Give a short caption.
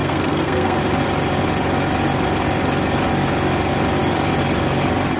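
Stihl backpack leaf blower's two-stroke engine idling steadily during a five-minute idle run.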